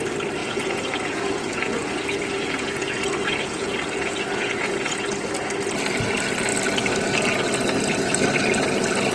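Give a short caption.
Water from a top-mounted aquarium filter pouring back into the tank, a steady splashing and bubbling at the surface.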